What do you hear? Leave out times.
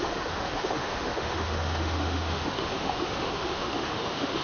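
Shallow rocky creek running over stones, a steady rush of water.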